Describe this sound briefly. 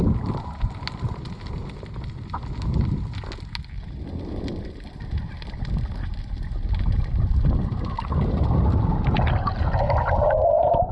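Muffled underwater water noise heard through a submerged waterproof camera housing.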